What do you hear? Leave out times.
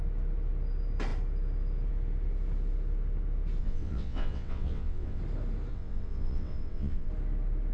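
Ride noise inside a moving double-decker bus: a steady low rumble of engine and road with a constant hum, broken by occasional clicks and rattles.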